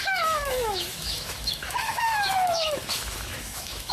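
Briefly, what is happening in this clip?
Chickens calling: about four drawn-out calls, each falling in pitch.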